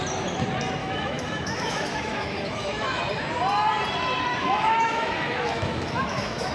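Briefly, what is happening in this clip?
A basketball bouncing on the hardwood gym floor during play, under the voices of spectators shouting and talking in a large gym hall.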